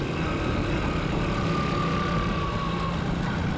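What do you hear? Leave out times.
Honda Super Cub 90's single-cylinder four-stroke engine running steadily under way, with heavy wind rumble on the microphone.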